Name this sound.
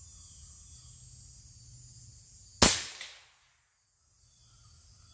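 air rifle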